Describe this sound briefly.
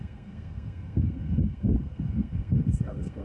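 Nine iron striking a golf ball.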